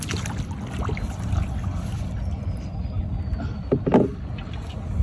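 Steady low rumble of water and wind around a small wooden boat, with scattered knocks and clicks of fishing gear against the hull as a crab-trap line is hauled in by hand. The loudest knock comes about three and a half seconds in.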